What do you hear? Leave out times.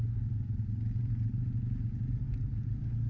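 ATV engine running steadily at low revs over a rough trail.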